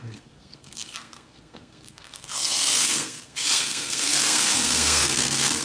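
Clear protective plastic film being peeled off the front panel of a new PC case. It gives a long, crackly ripping hiss that starts about two and a half seconds in, with a brief break shortly after.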